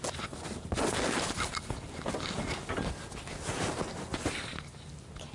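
Clothing rustle and small clicks and knocks from handling a clip-on microphone, with a dense burst of rustling about a second in.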